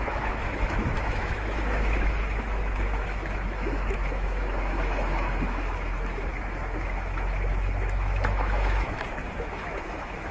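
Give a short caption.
Steady rush and splash of sea water along a sailing boat's hull.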